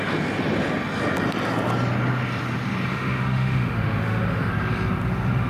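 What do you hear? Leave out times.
Claas Jaguar forage harvester working in grass silage: a steady engine drone under a loud hiss of chopped grass being blown up its spout.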